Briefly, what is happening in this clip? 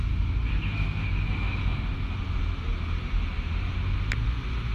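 Suzuki GSF1250S Bandit's inline-four engine running as the motorcycle rolls slowly across a ferry's enclosed vehicle deck, with a steady deep rumble. A high whine comes and goes over it.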